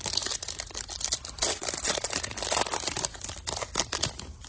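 Foil wrapper of a 2019 Panini Prizm Draft Picks basketball card pack being torn open and pulled apart by hand: a continuous run of crinkling and tearing with many sharp crackles.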